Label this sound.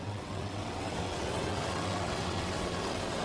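car engine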